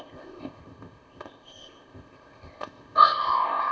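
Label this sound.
children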